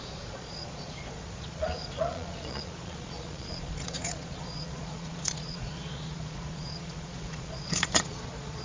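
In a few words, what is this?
insect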